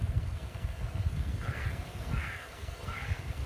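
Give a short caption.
Low rumble of wind buffeting the microphone while riding a Brompton folding bicycle along a paved path.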